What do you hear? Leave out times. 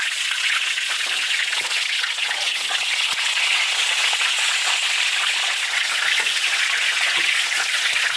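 Fish heads frying in hot oil in a large iron wok, a loud steady sizzle.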